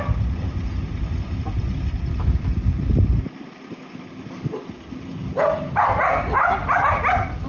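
A dog barking: a single bark near the start, then a quick run of about six barks about five and a half seconds in.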